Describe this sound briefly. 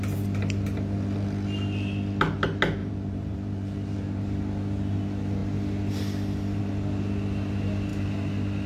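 SMD hot-air rework station blowing steadily with a low hum while heating the solder on a phone's charging-port connector.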